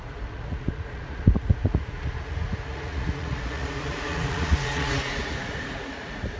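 Wind buffeting the microphone on a moving bicycle, with knocks and rattles from the bike over the road surface. A low hum and rushing noise swell to a peak about five seconds in.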